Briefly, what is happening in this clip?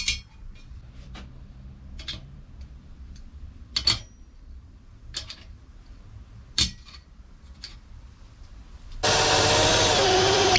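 Metal parts being handled, giving scattered clinks and taps with a short ring.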